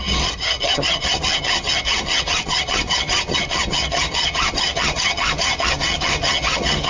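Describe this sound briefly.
Hacksaw cutting through PVC pipe with quick, even back-and-forth strokes, sawing the pipe off above a glued fitting.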